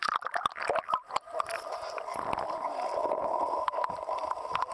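River water splashing close to the microphone as a Pekin duck dunks at the surface, with a quick run of sharp splashes. From about one and a half seconds in there is a steady, muffled gurgling rush of water with the camera under the surface.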